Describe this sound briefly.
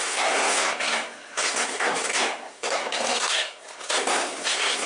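Plastic casing of an Epson inkjet printer being handled and shifted on a worktop: irregular clicks, knocks and rattles with scraping in between.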